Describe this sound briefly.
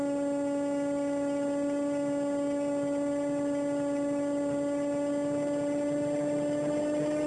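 Zagi flying wing's motor and propeller running in flight, a loud steady hum heard up close from a phone riding on the plane.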